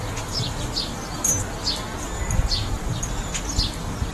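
Small birds chirping over and over: short, high, falling chirps, several a second.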